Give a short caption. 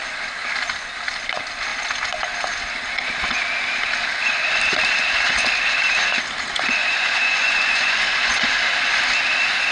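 Mountain bike rolling along a paved road, heard from the rider's own bike: steady tyre and wind noise with a high buzzing that comes and goes.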